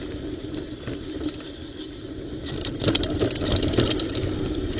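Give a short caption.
Mountain bike riding fast over a rough dirt and stone trail, picked up by a camera mounted on the bike: a steady rumble of tyres on the ground with frequent rattles and sharp knocks from the bike over bumps.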